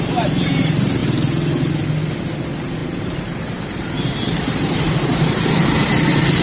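Steady road-traffic noise as cars, motorcycles and an auto-rickshaw pass, mixed with people's voices.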